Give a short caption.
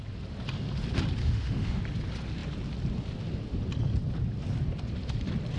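Wind rumbling on the microphone, with water splashing and slapping against the hulls of a Hobie 16 catamaran sailing through choppy water.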